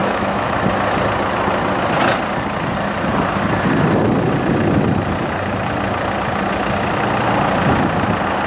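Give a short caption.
New Holland 675E backhoe loader's diesel engine running, its revs rising and falling several times as the front loader bucket is raised and lowered.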